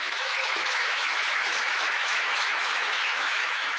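Audience applauding steadily, welcoming the next speaker to the lectern.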